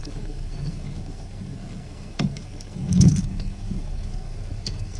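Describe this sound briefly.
Knocks, clicks and rattles of fishing gear being handled aboard a fishing kayak, rod and reel knocking against the hull and fittings, over a steady low rumble.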